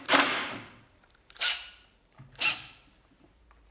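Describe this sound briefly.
Cordless drill-driver driving wood screws through countersunk pilot holes into a glued crosspiece, in several short bursts that end in brief blips as each screw seats. The screws stand in for clamps, pulling the glued joint tight.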